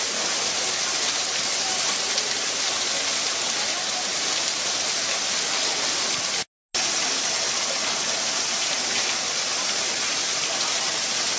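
Steady rush of running water, an even hiss with no separate splashes, cut off by a brief dropout to silence about halfway through.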